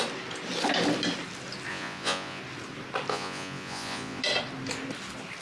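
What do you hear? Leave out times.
A metal spoon scraping and clinking against a steel kadhai and steel bowl as cooked noodles are scooped out and served. The sounds come as separate scrapes and clinks with quieter gaps between.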